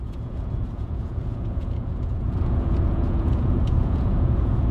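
Steady low road and engine rumble heard from inside a vehicle's cab while it drives along a highway, growing louder over the first few seconds and then holding steady.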